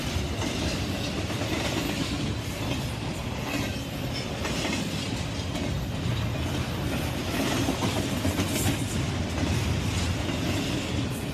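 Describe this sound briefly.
Double-stack intermodal freight train passing close by: a steady, loud rumble of steel wheels on rail with scattered clicks and knocks from the wheels and cars.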